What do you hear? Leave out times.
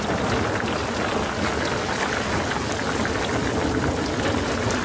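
Heavy rain falling steadily on the yacht's canopy and deck.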